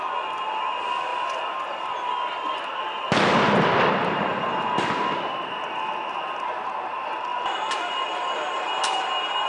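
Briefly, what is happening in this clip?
Ambulance siren passing close: a steady high siren tone.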